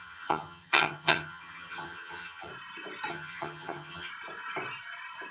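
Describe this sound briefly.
Dried fish frying in oil and masala in a pan, with a steady sizzle full of small crackles.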